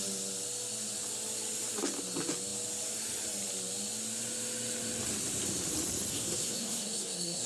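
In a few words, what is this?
vacuum cleaner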